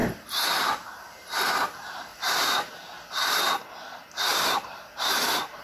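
A person blowing short, even puffs of breath onto wet acrylic paint, six puffs about a second apart. The blowing spreads the paint out into a bloom.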